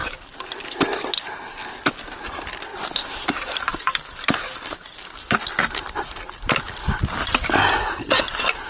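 Prospecting pick striking hard, stony ground, a series of sharp single knocks about once a second at an uneven pace.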